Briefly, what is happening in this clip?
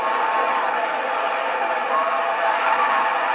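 Boxing-arena crowd noise from an old fight broadcast: a steady roar of many voices, heard thin through a TV speaker.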